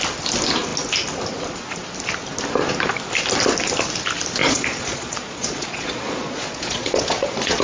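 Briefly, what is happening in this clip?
Close-miked chewing of meatball spaghetti in tomato sauce: a steady run of small wet clicks and mouth smacks.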